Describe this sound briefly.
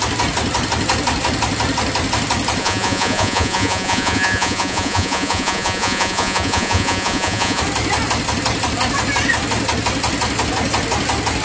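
Passenger boat's inboard engine idling with a steady, even chugging.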